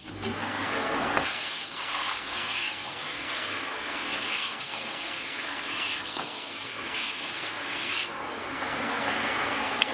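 Kärcher AD 4 Premium ash vacuum running and sucking spilled water off a tiled floor through its floor nozzle. It is switched off near the end, and the motor winds down with a falling whine.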